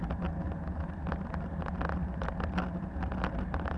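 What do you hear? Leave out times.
Ride noise of a bicycle picked up by an action camera: a steady rumble of tyres and wind with frequent rattling clicks over bumps.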